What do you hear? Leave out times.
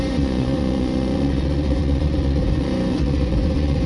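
Circuit-bent Meowsic cat toy keyboard putting out a loud, steady, dense buzzing drone over one held note, its circuit modified to distort and glitch the sound.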